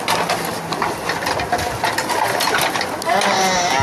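Irregular light clicks and clanks of steel Tonka toy trucks being pushed, lifted and set down in loose dirt.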